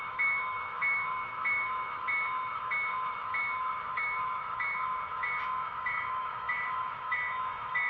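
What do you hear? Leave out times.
Sound-equipped model Conrail diesel locomotive moving slowly.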